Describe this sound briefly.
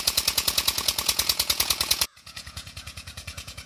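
Single-cylinder Chinese 16 hp diesel engine running with a rapid, even knock of exhaust beats as it belt-drives a tube-well pump lifting irrigation water.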